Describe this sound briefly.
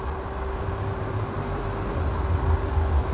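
Kawasaki Ninja 300's parallel-twin engine and exhaust running as the bike rides through a concrete underground car park.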